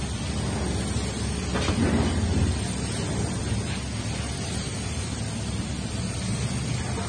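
Compressed-air paint spray gun hissing steadily as it sprays paint onto a car's body panels.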